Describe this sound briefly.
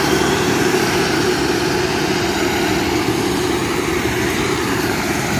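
Motor grader's diesel engine running steadily as it spreads dumped soil over a road subgrade with its blade.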